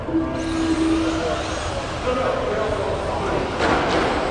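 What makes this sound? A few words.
RC cars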